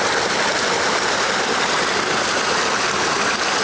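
Water spout (pancoran) pouring into a stone bathing pool, a steady, loud rushing splash.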